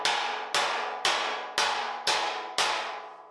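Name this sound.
hammer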